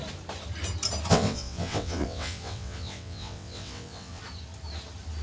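A few sharp clicks and rustles from hands working the branches and leaves of a small potted bonsai, then a bird chirping rapidly and repeatedly in the background.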